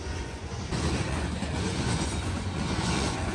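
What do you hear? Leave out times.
Freight train passing close by.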